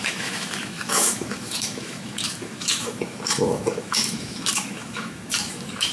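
Close-up biting and chewing of a toasted shawarma wrap, with short crunchy crackles and the crinkle of its paper wrapper being handled.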